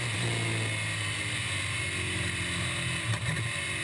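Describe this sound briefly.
1965 BTM Cheetah roadster's small-block Chevrolet V8 under hard acceleration, heard from the open cockpit.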